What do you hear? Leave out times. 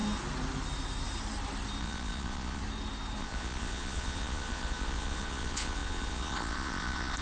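Diesel engine of a Sany STC750 truck crane running steadily, its pitch shifting a few times as it is throttled.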